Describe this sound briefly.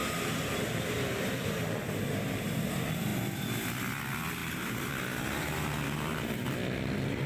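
Engines of a pack of small motorcycles racing on a dirt track, running at high revs.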